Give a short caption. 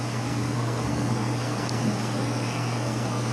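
Heavy thunderstorm rain as a steady hiss, over a steady low hum.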